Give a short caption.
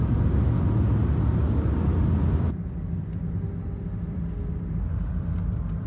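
Steady low rumble of a car ferry underway, engine and wind noise together.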